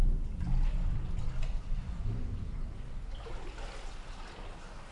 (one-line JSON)
{"title": "Suffolk, Minsmere - sluice gate", "date": "2021-12-19 14:20:00", "description": "Minsmere New Cut carries the waters of the Minsmere River more directly out to the North Sea via this sluice gate.\nMarantz PMD620.", "latitude": "52.24", "longitude": "1.63", "timezone": "Europe/London"}